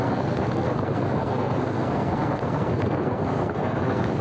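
Wind buffeting the microphone over the steady running noise of a vehicle moving along a concrete road, with no change in pace.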